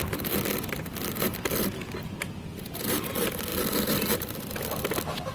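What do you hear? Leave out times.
A fixed cutter blade slicing through motorcycle-tire rubber and a foam insole, a run of rasping scrapes as the sandal edge is pushed past it.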